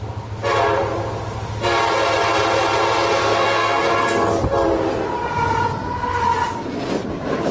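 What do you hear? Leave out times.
A train passing close by, with a rumble of wheels on rail and its air horn sounding in two chord blasts.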